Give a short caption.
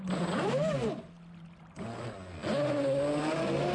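Boat motor revving in several short throttle bursts, its pitch climbing and falling.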